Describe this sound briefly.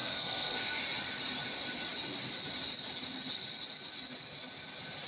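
Great Western Railway Hitachi Class 800 intercity train braking as it slows along the platform.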